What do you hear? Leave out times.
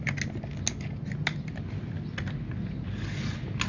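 Scattered light clicks and taps, about eight of them spread irregularly, over a faint steady low hum.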